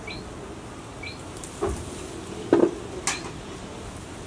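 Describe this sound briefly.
Birds calling.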